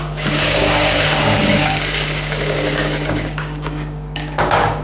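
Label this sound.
sewing machine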